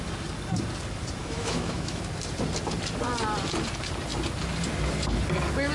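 Outdoor ambience with a bird calling: a short run of falling notes about halfway through, among faint scattered clicks. A low thump near the end is the loudest sound.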